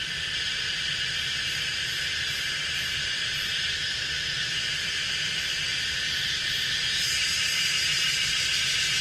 水上, 桃米里, Puli Township - Cicadas sound
In the woods, Cicadas sound
Zoom H2n MS+XY
Puli Township, 水上巷